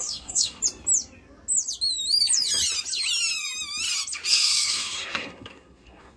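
Asian small-clawed otters squeaking while begging for a treat: a quick run of high, falling chirps, then longer wavering squeals that fade near the end.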